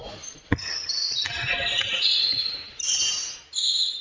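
A basketball is dribbled on a hard gym floor, with one sharp bounce about three-quarters of a second in, heard with other knocks and high-pitched sounds of play in the hall.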